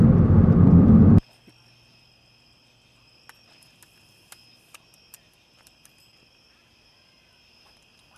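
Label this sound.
crickets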